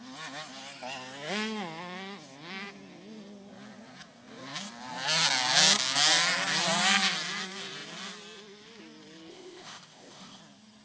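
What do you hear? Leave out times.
KTM 85 two-stroke youth motocross bike revving up and down as the rider works the throttle and gears.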